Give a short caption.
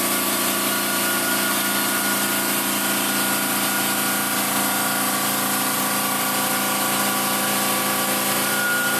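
Diamond blade of a Park Industries Saber 5-axis CNC bridge saw cutting a stone countertop slab under water spray.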